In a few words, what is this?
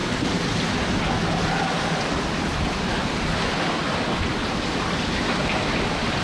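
waterwheel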